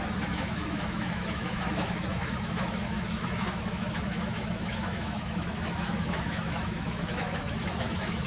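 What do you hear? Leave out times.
Doosan excavator's diesel engine running steadily.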